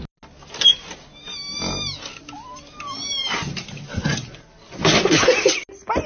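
Domestic cat meowing twice, two drawn-out calls that bend in pitch, followed a little before the end by a loud noisy burst.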